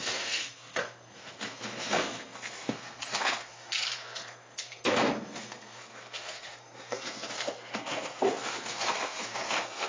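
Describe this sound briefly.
Cardboard shipping box being cut open and unpacked by hand: irregular rustling, scraping and crackling of cardboard and packing.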